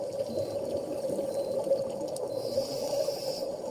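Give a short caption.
Underwater sound picked up through a camera's waterproof housing: a steady muffled hum.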